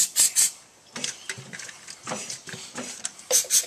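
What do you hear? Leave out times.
Aerosol can of engine starting fluid (ether) sprayed in repeated short hissing bursts into the gap between a lawn tractor turf tire's bead and its rim.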